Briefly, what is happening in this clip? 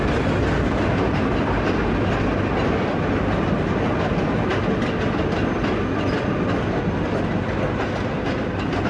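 Railway wheels rolling over rail joints and pointwork: a steady rumble with many irregular sharp clicks, slowly getting quieter.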